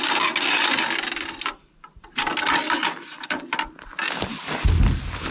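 Tent pole being fed through a dome tent's nylon sleeve: the fabric rustles and scrapes, with scattered light clicks and knocks of the pole. There is a short pause about one and a half seconds in, and a low rumble about four and a half seconds in.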